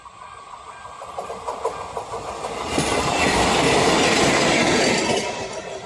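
Short regional passenger train passing at speed, its wheels clicking over the rail joints: it builds as it approaches, is loudest about four seconds in as it goes by, then fades away.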